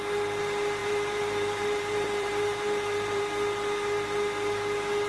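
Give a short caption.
Beaver 633M four-sided moulder's spindle motors running at speed: a steady whine over a low hum that pulses evenly.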